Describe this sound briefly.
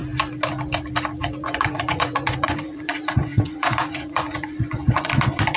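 Irregular plastic clicks, taps and rattles as a portable radio's plastic case is handled, turned over and closed up, over a steady hum.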